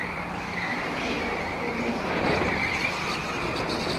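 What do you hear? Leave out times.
Go-kart engine running at speed through a lap, its steady drone under rushing noise that swells and eases with the throttle.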